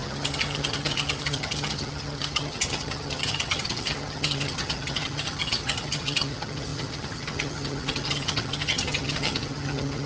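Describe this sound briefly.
Computer keyboard typing, quick irregular key clicks, over a steady hiss of rain on the skylight.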